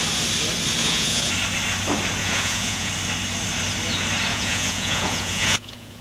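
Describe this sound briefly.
A loud, steady hissing noise.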